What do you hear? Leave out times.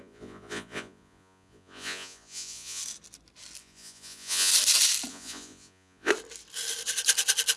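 Hands opening plastic slime packaging.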